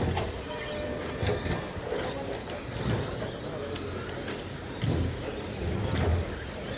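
Radio-controlled stock trucks racing, their electric motors whining up and down in pitch as they accelerate and brake. Sharp clacks come about once a second, the loudest a little after four and a half seconds in.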